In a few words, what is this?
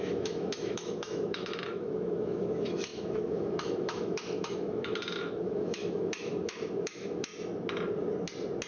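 hammer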